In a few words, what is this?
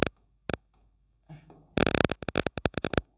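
touch screen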